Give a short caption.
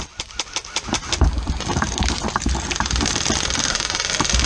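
Airsoft guns firing.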